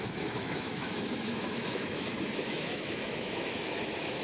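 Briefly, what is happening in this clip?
GM G22CU diesel-electric locomotive, with its two-stroke EMD 12-cylinder engine, passing close while hauling a passenger train.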